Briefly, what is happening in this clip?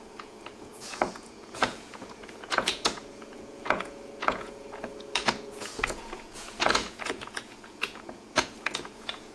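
Hand-cranked jeweller's rolling mill with grooved steel rollers working a gold wire.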